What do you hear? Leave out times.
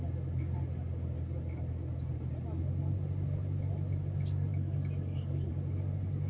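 Motorized tricycle's motorcycle engine running steadily, a loud constant low drone.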